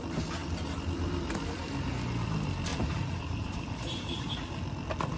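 A steady low rumble, with sharp metallic taps and scrapes of a metal spatula on a large flat griddle (tawa), a few at first and several in quick succession near the end.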